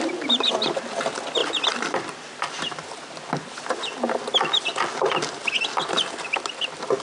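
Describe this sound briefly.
A brood of young Ameraucana chicks peeping in many short, high chirps, with frequent sharp taps from their beaks pecking at the plastic waterer tray.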